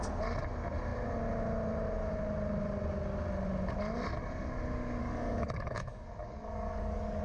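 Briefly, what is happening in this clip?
Exhaust note of a 2017 Jaguar F-Type SVR's 5.0-litre supercharged V8 on the move, climbing in pitch under acceleration and dropping at each upshift of its eight-speed automatic.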